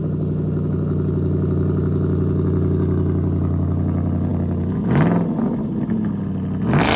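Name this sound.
car exhaust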